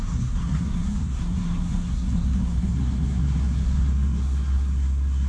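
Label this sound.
truck engine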